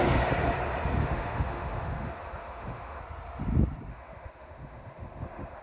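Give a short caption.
Stadler Flirt electric multiple unit passing at speed: wheels on rail and a running hum, with wind buffeting the microphone.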